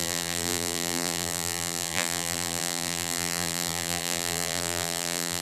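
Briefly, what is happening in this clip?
Robotic arc welding.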